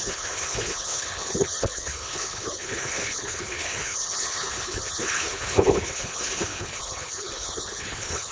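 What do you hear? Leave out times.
A John Deere 4430's six-cylinder diesel runs at a distance while it pulls a Vermeer round baler. It sits under a steady hiss and frequent low bumps from wind or handling on the microphone.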